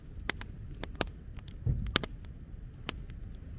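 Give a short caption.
Wood campfire crackling, with sharp irregular pops over a low steady rush of burning.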